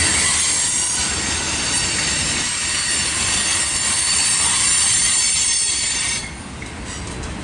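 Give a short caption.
Freight cars rolling past on steel rails.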